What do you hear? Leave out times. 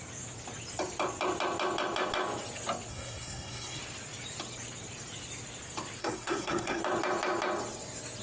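Hammer strikes on a punch peening the aluminum of a Briggs & Stratton 11 HP engine block over the edge of a pressed-in valve seat to hold it in place: two taps.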